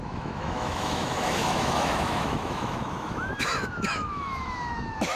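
Wind rushing across the phone microphone as a steady, loud noise. About three and a half seconds in, a distant siren rises quickly and then winds slowly down, and a few sharp knocks sound.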